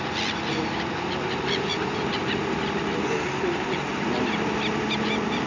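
New Holland T6.180 tractor's six-cylinder diesel engine running steadily under load while pulling a reversible plough through stubble. Gulls following the plough call over it in short, frequent cries.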